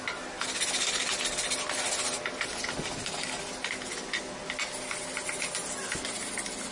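Hand-sanding a wooden scout knife: sandpaper rubbed quickly back and forth over the wood in a dry, scratchy hiss that rises and falls with the strokes, with a few small clicks and taps.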